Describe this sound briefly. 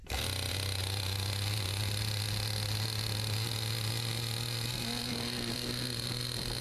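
Hammerhead RC boat's .15 (2.5 cc) nitro glow engine starting: a few short choppy spurts.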